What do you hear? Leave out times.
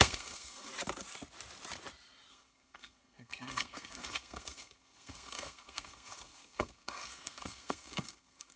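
Hands tearing packing tape off a cardboard box and pulling open its corrugated flaps: irregular rips, scrapes and crinkling.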